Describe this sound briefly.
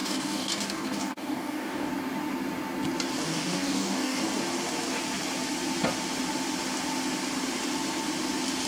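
Mushrooms sizzling in a frying pan over a steady hum.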